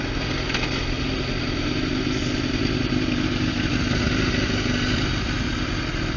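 Sport motorcycle engine running steadily, with steady road and wind noise, as the bike rolls slowly between stopped cars.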